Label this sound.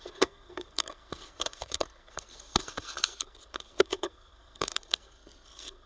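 handling noise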